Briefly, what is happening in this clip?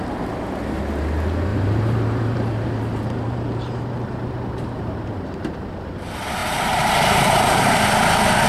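Eurocopter EC135 air-ambulance helicopter running up and lifting off.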